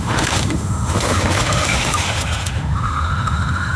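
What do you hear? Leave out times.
Axial SCX10 radio-controlled scale crawler driving over dry fallen leaves, the leaves crackling and crunching under its tyres in irregular bursts over a low rumble.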